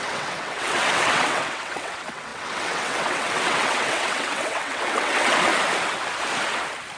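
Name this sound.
sea waves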